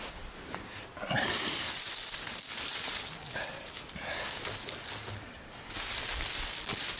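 Rustling and crackling of cut branches and brush being handled, in two long stretches with a few sharp snaps among them.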